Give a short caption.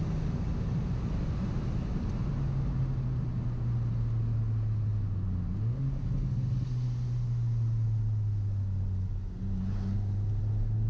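Hyundai i20 N's turbocharged 1.6-litre four-cylinder engine heard from inside the cabin under steady throttle.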